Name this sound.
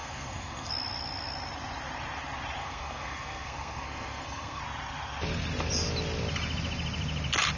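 aircraft engine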